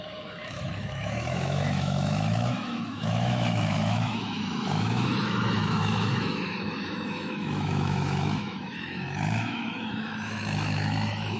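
Motor vehicles passing on the road close by, one of them a motorcycle, their engine sound swelling and fading several times, with a tractor engine running behind.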